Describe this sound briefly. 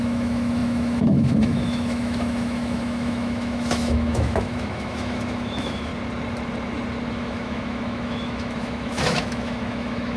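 Split-body Heil rear-loader garbage truck idling with a steady hum while trash is thrown into its hopper.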